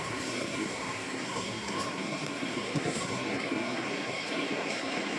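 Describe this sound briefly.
Automatic car wash heard from inside the car: rotating cloth brushes and water spray working against the body and windows, a steady wash of noise with a thin, steady machine hum under it.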